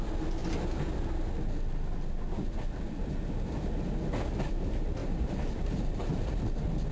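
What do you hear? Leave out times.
Heritage diesel train running along the line, heard from the driver's cab.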